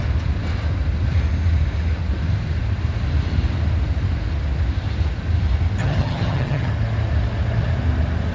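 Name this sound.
road traffic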